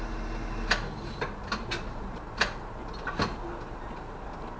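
A stationary city bus's idling engine hum drops away about half a second in, leaving a low steady cabin hum and a handful of sharp, irregularly spaced clicks and ticks.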